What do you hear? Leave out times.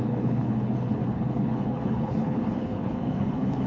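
Onboard running sound of a JR Central 313 series electric multiple unit: a steady rumble of wheels on rail and car body.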